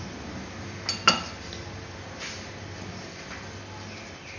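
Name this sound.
ceramic bowl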